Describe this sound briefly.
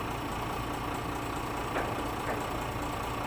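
Forklift engine idling steadily, with a few short sharp knocks over it.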